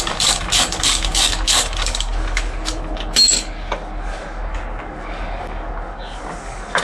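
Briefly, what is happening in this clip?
A socket ratchet clicking in runs of quick, evenly spaced clicks as the bolts holding a motorcycle's rear-set bracket to the frame are undone, with handling knocks in between.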